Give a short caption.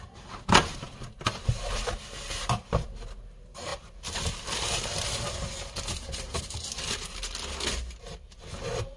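Hands handling packaging, with rustling and crinkling of paper, tissue and a cardboard shoebox as sneakers are unpacked, and sharp knocks and taps scattered throughout.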